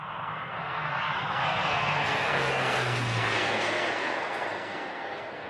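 An Air Tractor AT-802 crop duster's turboprop engine and propeller make a low pass. The sound builds to a peak about halfway through and then fades, its pitch dropping as the plane goes by.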